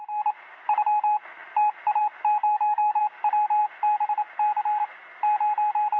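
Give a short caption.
Morse-code-style beeping: a single steady tone keyed on and off in quick short and longer pulses over a band of radio hiss.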